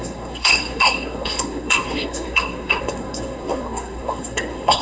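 Irregular clinks of a metal utensil against a dish, each with a short bright ring, the loudest pair about a second in.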